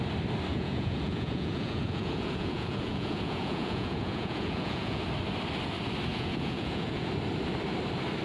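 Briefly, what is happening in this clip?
Rough sea surf churning and breaking on the shore, with wind buffeting the microphone, a loud unbroken rush. The heavy surf is whipped up by a low-pressure system.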